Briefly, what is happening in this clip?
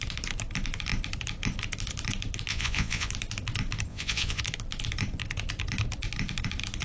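Rapid, continuous typing on a Ginkgo65 Pro custom mechanical keyboard: lightly lubed Cookies and Cream tactile switches in an aluminium plate on aluminium gaskets with no foam and a flex-cut PCB, under PBT keycaps.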